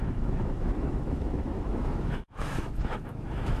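Strong wind buffeting the microphone of a moving motorcycle, with the bike's engine and road noise underneath. The sound drops out abruptly for an instant about halfway through.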